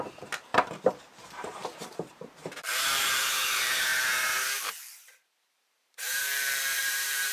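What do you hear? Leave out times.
Light knocks and scraping of pencil and board being handled.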